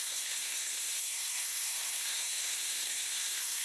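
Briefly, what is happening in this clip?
Electric angle grinder with a thin cut-off disc cutting a slot into a steel pipe clamped in a vise.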